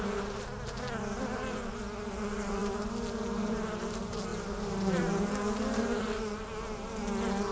Friedhof Columbiadamm, Berlin - busy bees
Berlin, Alter Garnisonsfriedhof, cemetery, busy bees on a sunny afternoon in early spring
(Sony PCM D50, Primo EM172)